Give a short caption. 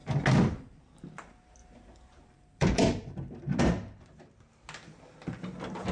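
Wooden interior doors being shut and opened: a series of sharp knocks and thuds.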